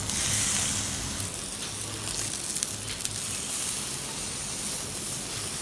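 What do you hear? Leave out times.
Marinated chicken pieces sizzling on a wire grill grate over a charcoal coal pot, a steady hiss as they are turned with metal tongs.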